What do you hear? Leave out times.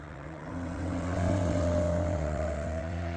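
Race cars accelerating past on a circuit, their engine notes climbing in steps with quick upshifts.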